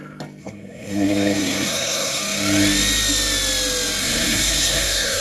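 Washing-machine motor starting up on a mains speed controller and running free, its whine rising in pitch as it speeds up about a second in, then wavering and slowly falling as the speed is changed. A few small handling clicks come just before it starts.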